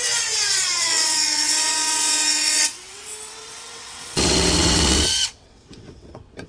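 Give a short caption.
A Dremel rotary tool with a cut-off wheel whines against a steel security bolt.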